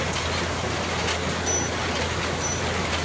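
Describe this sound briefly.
Allis-Chalmers 185 tractor engine running steadily while pulling and powering an International 440 wire-tie baler through a straw windrow.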